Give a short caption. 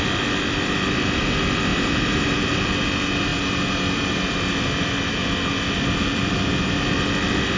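Honda CBR250R's single-cylinder engine running at a steady cruise, a continuous drone with only slight changes in pitch.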